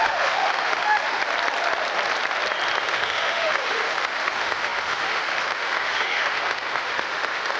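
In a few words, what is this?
audience applause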